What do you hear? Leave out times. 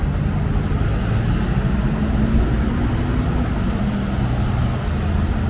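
Motor traffic on a city street: a steady low rumble.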